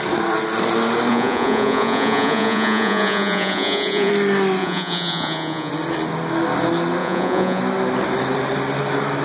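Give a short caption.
Vintage race cars' engines at speed on the track, several at once, their pitch climbing as they accelerate and sweeping down as they go past.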